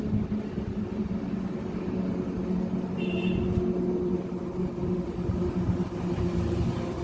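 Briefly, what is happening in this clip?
A motor vehicle engine running steadily with a low, even hum.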